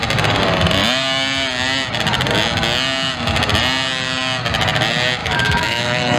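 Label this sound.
motorcycle engine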